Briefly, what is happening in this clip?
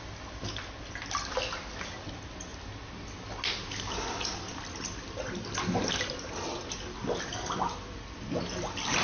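Bathwater splashing and dripping irregularly as a clothed person shifts about in a partly filled bathtub, over a steady low hum.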